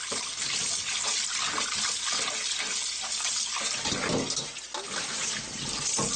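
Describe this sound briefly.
Tap water running into a stainless steel bowl in a steel sink while a gloved hand squeezes and rinses raw chicken feet, with splashing.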